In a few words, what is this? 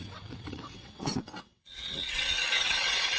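metal parts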